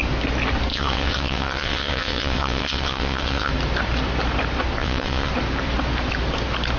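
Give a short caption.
Close-miked eating of rice cake soup: a spoon clicking against a bowl, sipping and chewing, heard as many small scattered clicks.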